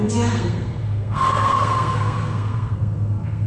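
A woman's long audible exhale, about a second and a half, as she bends forward into a standing fold, over a steady low hum. A few spoken sounds come just before it.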